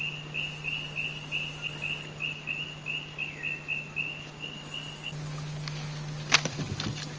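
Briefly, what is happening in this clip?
Rainforest ambience.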